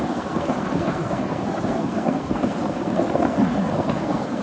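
Steady gurgling and splashing of water around a lift net being lowered into a shallow pond.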